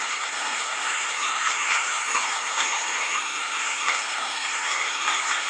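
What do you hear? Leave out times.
A steady rushing noise, even and unbroken throughout, with a faint high whine inside it.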